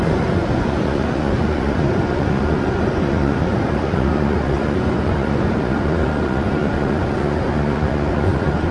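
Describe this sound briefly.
Steady low rumble and hiss of railway station ambience after a train has departed, with no distinct event; a faint steady tone comes and goes.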